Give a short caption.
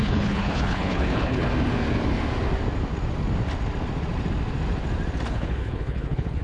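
CFMOTO 250SR's single-cylinder engine pulling through traffic, its note stepping up and down with each gear change, over heavy wind rush on the microphone.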